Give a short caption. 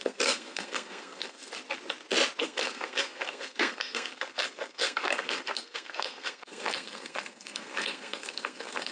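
Close-miked eating sounds of a large cream-filled doughnut dusted in sugar.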